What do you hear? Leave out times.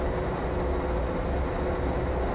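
Foundry furnace melting aluminum, its burner running steadily: a constant low rumbling noise with a steady hum.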